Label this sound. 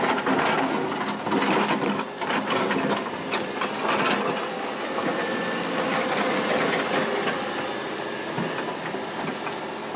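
rustling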